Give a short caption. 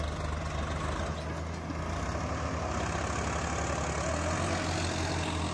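Diesel tractor engines running hard under heavy load as a Swaraj 855 FE and a Kubota 4501 pull against each other in a tug-of-war.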